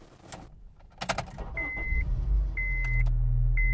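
A few sharp clicks, then a vehicle engine comes up to a steady low idle while a warning chime beeps about once a second.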